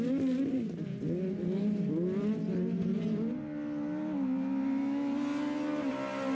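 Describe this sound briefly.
Škoda Fabia MK1 STC-1600 rallycross car racing hard, its 1.6-litre engine revving up and falling back again and again through gear changes and corners.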